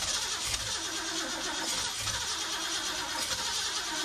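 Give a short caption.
Starter cranking the race Bronco's long-dormant engine, which turns over without catching. The cranking dips briefly.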